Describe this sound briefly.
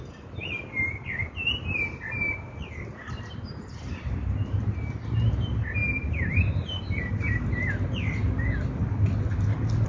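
Birds chirping: a run of many short, quick chirps that dart up and down in pitch.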